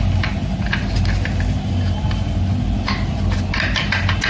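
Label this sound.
phone holder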